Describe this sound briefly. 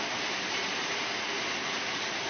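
Copper and aluminium radiator recycling line running: the shredding machine and conveyor give a steady, even mechanical noise.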